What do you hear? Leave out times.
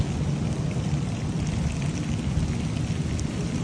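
Steady rain falling, a continuous hiss with scattered drop ticks over a steady low rumble.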